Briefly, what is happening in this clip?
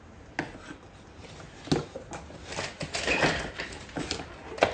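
Plastic recoil starter housing being pushed and worked into place on a Stihl TS420 cut-off saw: irregular scraping and rubbing of plastic against the saw's housing, with a few sharp knocks and clicks as it seats.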